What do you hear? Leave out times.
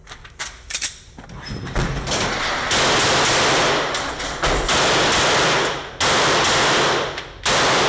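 A shot-timer start beep.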